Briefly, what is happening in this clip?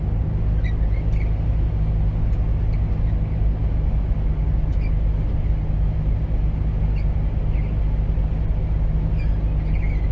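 Volvo FH 460 truck cruising steadily at motorway speed, heard inside the cab: a constant low drone from its 13-litre six-cylinder diesel, together with tyre and road noise.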